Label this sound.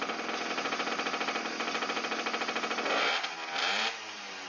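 motorcycle engine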